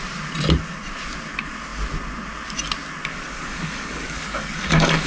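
Small tools and parts handled and set down on a silicone repair mat: a knock about a second in and a louder one near the end, with a few faint ticks between.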